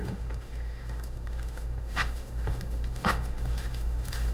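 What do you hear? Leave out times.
Metal spoon stirring a moist mix of pulled pork, taco seasoning powder and water in a stainless steel saucepan, with irregular scrapes and clinks against the pan.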